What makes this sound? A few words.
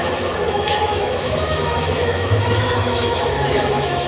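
nose blowing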